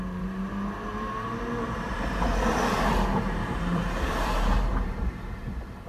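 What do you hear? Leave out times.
Interior car ambience: a steady low road and engine rumble while driving.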